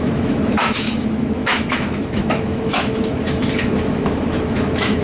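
Airbus A350 cabin noise as the airliner rolls on the runway: a steady low rumble and hum, with half a dozen irregular sharp knocks and rattles.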